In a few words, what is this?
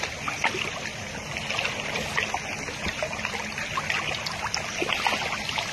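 water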